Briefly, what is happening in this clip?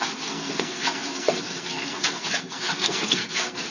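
Mason's steel trowel scraping and clinking against wet cement mortar and concrete hollow blocks as mortar is scooped, spread and blocks are set, in irregular scrapes and taps.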